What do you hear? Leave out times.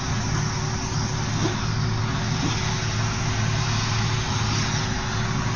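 Air hissing steadily out of an inflated balloon through the bottle-cap nozzle of a CD balloon hovercraft; the escaping air forms the cushion the craft glides on.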